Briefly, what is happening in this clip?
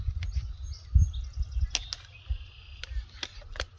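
Sharp clicks and light knocks of the folding camping table's poles being snapped into the ball-end hub of the frame, irregular and about ten in all, with low bumps of handling. Birds chirp faintly in the background.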